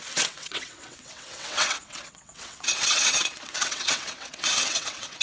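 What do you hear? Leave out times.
Packaging crinkling and rustling in irregular bursts as it is handled and opened, with a few sharp clicks.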